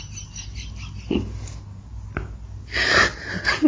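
A man's audible breathing in a pause in the talk: a sharp breathy exhale about three seconds in, then a short voiced sound just before the end.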